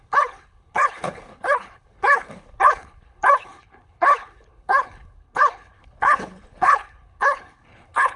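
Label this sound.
dog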